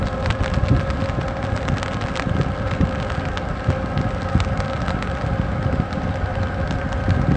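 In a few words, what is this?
container ship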